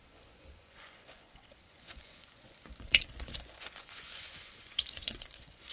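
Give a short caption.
Wet sponges full of thick shampoo suds being squeezed and handled, a dense run of squelching and crackling foam with liquid running off.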